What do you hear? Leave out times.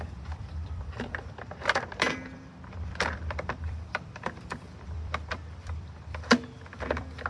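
Irregular clicks and knocks of hands handling the plastic engine cover and parts of a YARDMAX lawn mower engine.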